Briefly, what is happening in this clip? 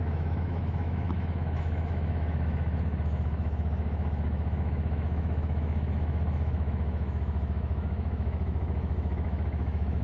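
A golf cart's small engine running steadily as the cart rolls along, a constant low drone.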